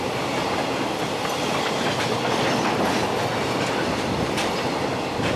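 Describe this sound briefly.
Long container freight train hauled by an EF65 electric locomotive passing through a station.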